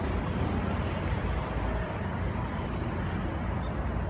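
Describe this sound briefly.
Steady city street ambience: a continuous rumble of road traffic, with a few faint short high chirps over it.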